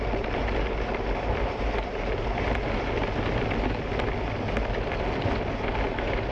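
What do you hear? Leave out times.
Vekoma mine train roller coaster running along its steel track, heard from on board: a steady rumble and clatter of the wheels.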